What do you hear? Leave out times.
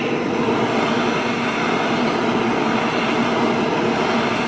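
Gas torch flame burning with a steady rushing hiss as it is swept over pine boards, scorching the wood.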